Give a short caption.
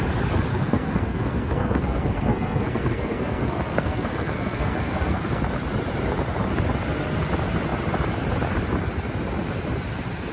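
Strong wind buffeting the microphone over the steady wash of surf breaking on the shore.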